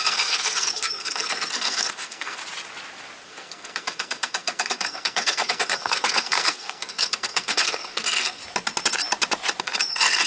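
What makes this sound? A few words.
axe chopping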